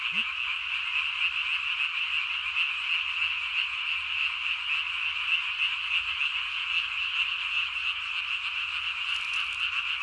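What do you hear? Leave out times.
Dense night chorus of Japanese tree frogs calling, a continuous fast pulsing rattle of many overlapping calls.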